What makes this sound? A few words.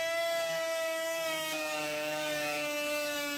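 power tool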